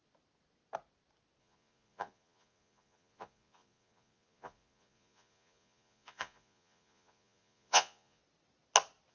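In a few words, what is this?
fidget toy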